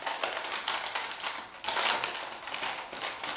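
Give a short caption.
Thin plastic wrapper crinkling and crackling as hands fit it over the cut edge of a plastic water bottle, a dense run of small crackles with the bottle's thin plastic ticking under the fingers.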